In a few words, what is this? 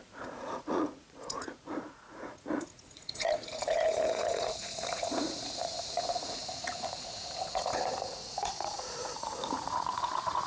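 pouring cola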